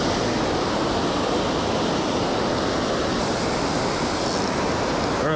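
Water pouring over a low dam spillway close by: a steady rush of white water.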